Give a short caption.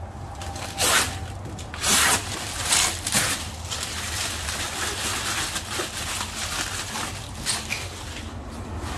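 An old paper sign being pulled off a wall: a string of short tearing, scraping noises, about nine in loose groups, over a steady low hum.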